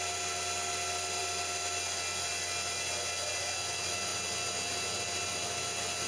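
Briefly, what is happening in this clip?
Belt-driven RF-45-type CNC milling machine hogging metal with a 5/8-inch two-flute carbide end mill at about 5,000 RPM, feeding at 60 inches per minute with a 0.22-inch depth of cut: a loud, steady cutting whine with high ringing tones.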